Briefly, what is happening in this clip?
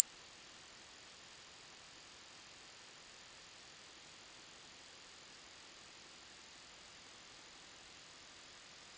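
Steady, high-pitched 7998 Hz sine-wave test tone, a single pure tone held at constant level.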